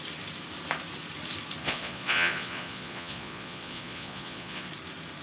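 Sliced shallots, garlic, galangal and ginger sizzling in oil in a wok, a steady soft hiss. Two sharp clicks of the metal spatula against the wok come about one and two seconds in, followed by a brief scrape.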